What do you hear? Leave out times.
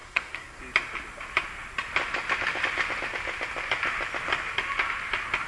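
Paintball markers firing.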